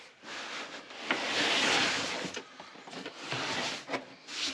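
A folded plastic kayak dragged out of a large cardboard box: plastic and cardboard rubbing and sliding against each other, with one long slide about a second in and a few light knocks near the end.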